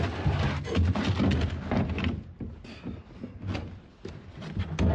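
A few knocks and scrapes as a snow-covered padded piece is pulled out of the aluminium body of an amphibious vehicle, louder in the first two seconds and again near the end.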